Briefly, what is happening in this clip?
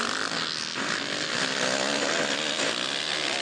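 Motocross bikes racing on a dirt track, their engines revving hard, with the pitch climbing and dropping as the riders work the throttle and shift through corners. The sound cuts abruptly several times between a crowded pack of bikes and a few bikes close by.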